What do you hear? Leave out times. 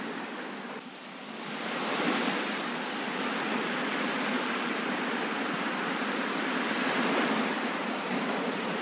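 Ocean surf.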